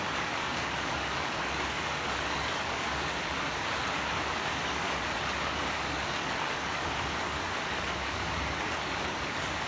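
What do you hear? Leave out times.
Steady rain falling, an even, unbroken hiss of drops.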